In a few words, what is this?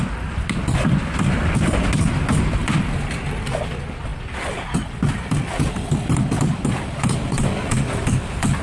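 hammer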